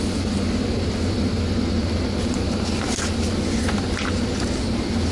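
Steady low room hum, with a few brief soft clicks and rustles as a child handles the paper pages of a picture book.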